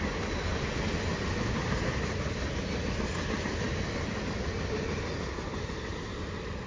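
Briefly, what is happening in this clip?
Freight cars, covered hoppers and autoracks, rolling past on steel wheels over the rails.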